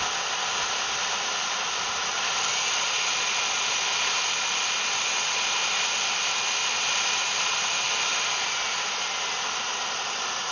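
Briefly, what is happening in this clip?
Model jet turbine engine running on the ground: a steady rushing blast with a thin whine on top.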